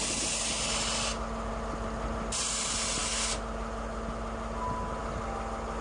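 Compressed air venting from a train's air system in two sharp hisses, each about a second long and each cutting off suddenly, about a second apart, over a steady low engine hum.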